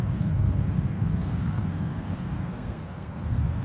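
A chorus of evening insects trilling in a steady, evenly pulsing high-pitched hum, over a low rumble that slowly fades.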